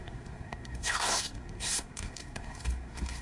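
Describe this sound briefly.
Thin protective plastic film being peeled off the front panel of a handheld ESR meter: short crackling, tearing rustles.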